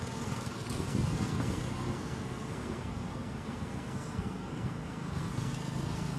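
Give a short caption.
Street traffic.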